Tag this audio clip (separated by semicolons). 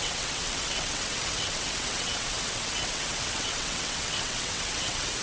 ambient; drone; electric; electricity; experimental; pad